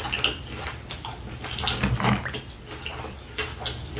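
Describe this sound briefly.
Chewing a fried shrimp egg roll.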